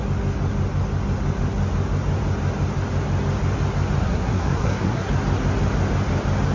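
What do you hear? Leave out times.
Steady low drone of a large container ship's machinery, a constant hum with an even rumble over it.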